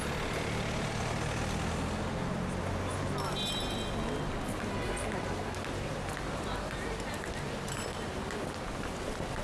Soundscapes > Urban
LNDN SOUNDS 042
Recordings from near a street market stall in a mostly Indian / Bangladeshi neighborhood of London. Quite noisy and chaotic. Recorded with a Zoom H6
neighbourhood, city, bustling, market, london